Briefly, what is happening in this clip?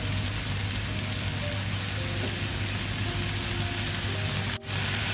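Pork and pork skin sizzling as they are stir-fried with chilli and garlic in a steel wok, a metal spatula scraping and clicking against the pan.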